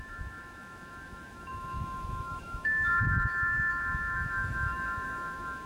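Wind chimes ringing: several clear, held tones overlapping, with a louder set of notes coming in about three seconds in, over a low rumble underneath.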